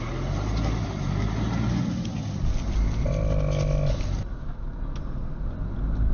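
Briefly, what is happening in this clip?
4WD engine running at low revs as the vehicle crawls over a rocky, rutted track.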